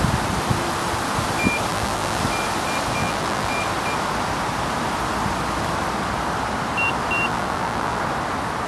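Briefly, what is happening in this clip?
Wind buffeting the microphone, with carp bite alarms giving short beeps at a few different pitches, some singly and some in quick runs of two or three.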